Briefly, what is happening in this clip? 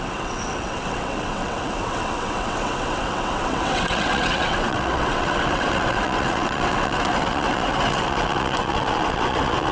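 Diesel locomotive hauling a passenger train slowly past, its engine growing steadily louder as it draws near and passes beneath, with a few sharp clicks from the wheels and track.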